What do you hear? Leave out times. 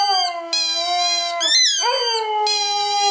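A squeaky ball squeaks in quick repeated pulses.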